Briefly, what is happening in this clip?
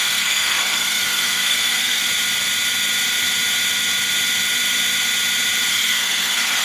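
Radio-controlled helicopter's engine and rotor running steadily in flight, heard close up from the camera mounted on the helicopter: a steady high whine over a noisy drone.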